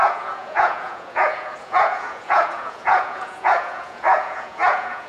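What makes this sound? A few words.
dog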